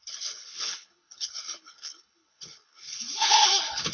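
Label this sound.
goat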